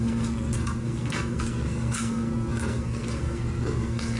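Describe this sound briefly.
Caramel-coated popcorn being chewed, irregular crisp crunches and clicks from several mouths, over a steady low hum.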